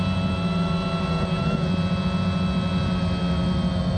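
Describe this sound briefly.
DJI Phantom 1 quadcopter's electric motors and propellers running, heard from a camera mounted on the drone.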